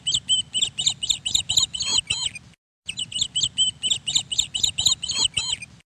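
Birds chirping: a quick run of high chirps, about six a second, in two stretches of roughly three seconds each that start and stop abruptly with a short dead gap between.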